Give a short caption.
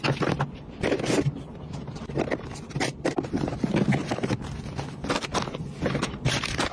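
Cosmetic boxes, tubes and a basket being set down and slid into a drawer: irregular taps, knocks and scrapes of cardboard and plastic against the drawer bottom.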